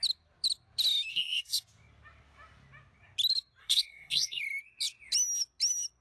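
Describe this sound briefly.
Orange-headed thrush singing.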